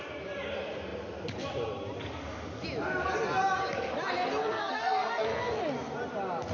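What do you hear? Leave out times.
Voices shouting and calling across an indoor futsal court, echoing in the hall.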